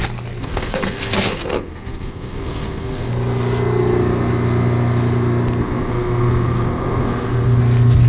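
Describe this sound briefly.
Microwave oven running.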